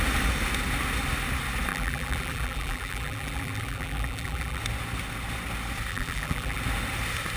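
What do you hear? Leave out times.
Motorcycle riding at speed: the engine's drone under a heavy rush of wind on the microphone.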